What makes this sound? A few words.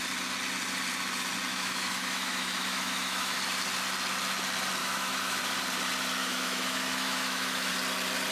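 tractor engine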